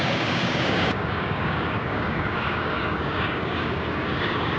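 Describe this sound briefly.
Dash 8 turboprop at takeoff power, a steady propeller and engine noise with low droning tones, as it rolls and climbs away.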